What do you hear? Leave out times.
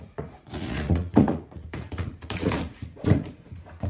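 Old foam deck matting being pried up with a razor blade and peeled off a plastic kayak deck: irregular scraping, tearing and handling noise with short knocks against the hull.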